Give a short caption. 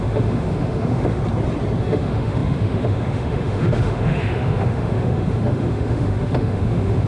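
Steady low rumble of a car driving on a wet freeway, heard from inside the cabin, with scattered light ticks of rain on the windshield.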